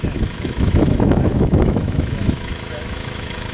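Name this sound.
engine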